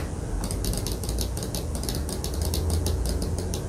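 ROCCAT Kain 200 AIMO gaming mouse buttons clicked in a fast, faint run of light clicks, several a second.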